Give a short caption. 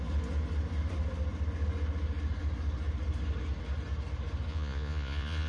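Diesel-electric locomotive engines running with a deep, steady rumble as a consist of GE AC44i locomotives on test runs approaches along the yard track.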